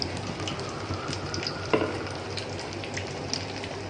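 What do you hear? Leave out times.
Egg-coated idli pieces deep-frying in hot oil.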